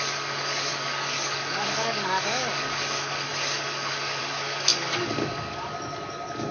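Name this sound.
file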